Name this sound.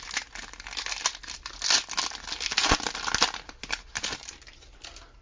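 foil wrapper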